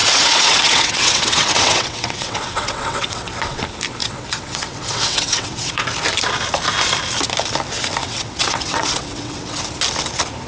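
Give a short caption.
Clear plastic packaging bags crinkling and rustling as they are handled and opened, in several bursts with quieter handling between.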